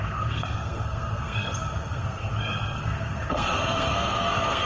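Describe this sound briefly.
Newborn macaque squealing: short, high calls that slide downward in pitch.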